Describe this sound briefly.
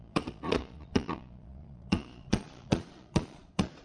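Hammer blows on a steel military ammo can's lid latch.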